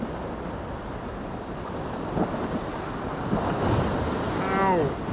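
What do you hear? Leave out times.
Surf washing against a rocky shoreline, with wind buffeting the microphone.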